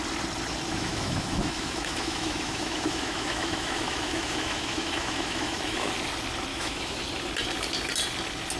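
Whole turkey deep-frying in hot oil in a propane turkey fryer pot: a steady bubbling sizzle. A few sharp clicks come near the end.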